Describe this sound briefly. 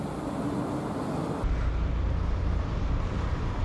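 Street traffic: a vehicle's engine and road noise, growing louder.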